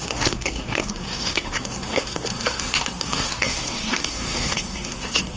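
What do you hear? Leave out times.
A person biting and chewing a tombik, doner meat in a bread bun.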